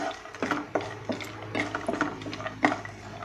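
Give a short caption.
A spatula stirring peanuts and raisins in a little oil in a nonstick kadai, with irregular clicks and scrapes as the nuts knock against the pan.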